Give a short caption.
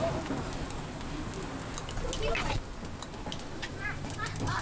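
Cast-iron bungeoppang (fish-shaped bread) molds and metal utensils clanking and tapping, with batter sizzling as it is poured into the hot molds and spread with filling. Voices chatter throughout.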